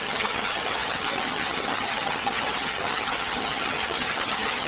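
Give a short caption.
Small stream pouring over rocks in a short cascade: a steady rush of water that holds even throughout.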